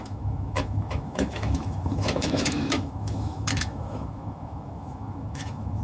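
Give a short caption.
A small metal pick clicking and scraping inside a brake caliper's piston bore, working at the old inner piston seal to prise it out. Faint, irregular ticks.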